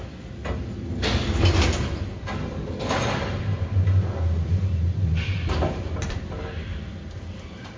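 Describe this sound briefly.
Ice hockey play: several scraping swishes and knocks from skates and sticks, over a low steady rink hum.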